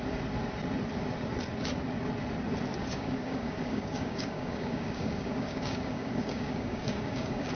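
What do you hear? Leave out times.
A tangerine being peeled by hand: many small, sharp, irregular crackles and tears as the rind comes away from the fruit, over a low steady hum.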